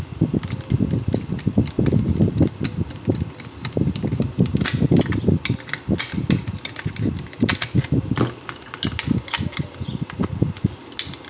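Small screwdriver driving the centre screw of a plastic surface-mount dimmer switch, with irregular clicks, scrapes and low knocks as the plastic housing is handled on the wooden bench. A sharper click comes near the end.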